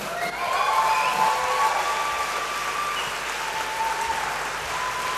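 Theatre audience applauding steadily, fairly quietly, with a few faint cheering calls rising over the clapping.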